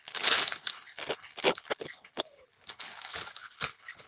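Soft rustling and crinkling of a craft project bag being handled. The loudest rustle comes about half a second in, then scattered small rustles and clicks.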